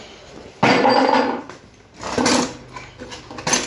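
Metal hand tools, wrenches and spanners, clattering against each other: a sharp, loud clatter about a second in, then two shorter rattles.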